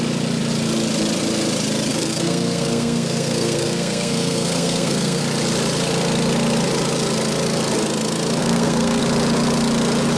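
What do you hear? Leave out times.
Remote-controlled tracked lawn mower running steadily under load as it drives into and cuts tall grass and brush.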